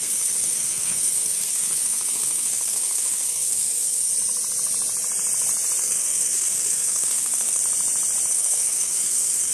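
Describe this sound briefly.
CNC leather sewing machine stitching continuously at speed: a fast, even needle clatter under a steady high hiss.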